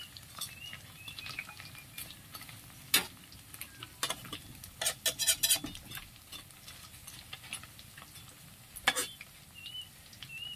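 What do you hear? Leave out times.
Battered shrimp deep-frying in hot oil in a steel wok, sizzling steadily, while a metal spatula stirs and knocks against the wok in sharp clicks.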